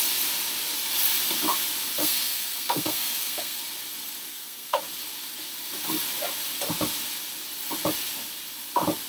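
Mushroom pieces sizzling in oil in a non-stick frying pan as they are stirred, with scattered light knocks and scrapes of the utensil against the pan. The sizzle slowly dies down.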